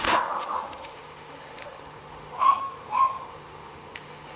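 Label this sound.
dog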